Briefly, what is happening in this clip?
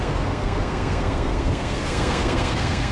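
Strong wind buffeting the microphone with a steady low rumble, over rough sea breaking in white surf against a rocky shore.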